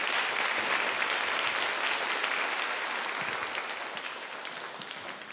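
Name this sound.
applause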